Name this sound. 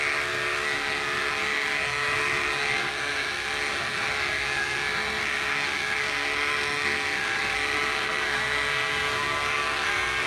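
hair clippers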